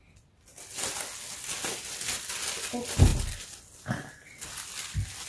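Gift wrapping paper crinkling and tearing as a present is unwrapped, starting about half a second in, with a couple of soft thumps.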